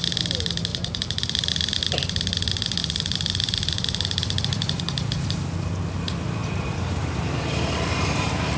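A flock of feral pigeons feeding on scattered corn, with wing flaps among them. A steady high buzz fades out about five and a half seconds in.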